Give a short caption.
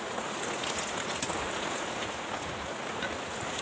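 Steady rain falling.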